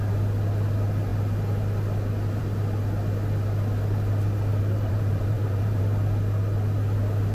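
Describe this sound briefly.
Fokker 50's turboprop engines and propellers droning steadily in the cockpit near cruise level: a deep, even hum that does not change, over a constant rushing background.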